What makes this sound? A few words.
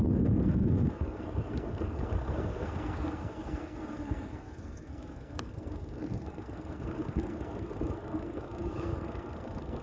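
bicycle ride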